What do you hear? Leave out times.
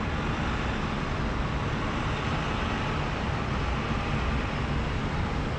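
Steady din of city traffic from the streets far below: engines and tyres blended into one even wash, with no single vehicle standing out.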